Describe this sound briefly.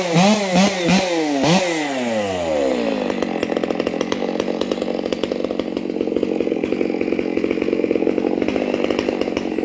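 Gas chainsaw engine running throughout. In three spells its speed swings rapidly up and down, between longer stretches of steadier running.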